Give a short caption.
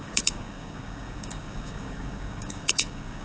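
Computer mouse button clicking.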